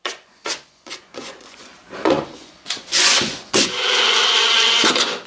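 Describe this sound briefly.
Cordless drill boring and countersinking screw holes in wood, in many short bursts and a few longer runs with a whine that dips as the bit bites.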